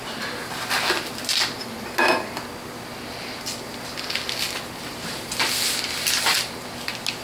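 Orange peel being torn and pulled off by hand, in short, faint ripping and rustling bursts, with one sharp knock about two seconds in.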